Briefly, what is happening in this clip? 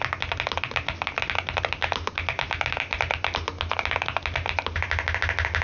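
Typing on a NuPhy Halo96 V2 mechanical keyboard fitted with light NuPhy Mint linear switches: a fast, continuous stream of keystroke clacks with a rolling 'dororok' character.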